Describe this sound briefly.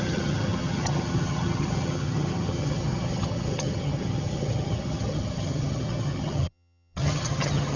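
A steady low motor hum, like a vehicle engine running in the background, with a few faint clicks.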